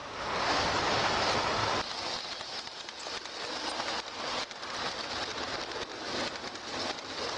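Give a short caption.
O scale model train running on two-rail track: the wheels click and rattle fast over the rail joints in a dense, crackling patter over a steady hiss.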